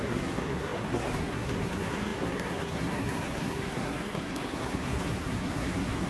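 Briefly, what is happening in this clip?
Shallow river channel flowing over gravel: a steady rushing of moving water that swells and eases slightly, with a low rumble of wind on the microphone.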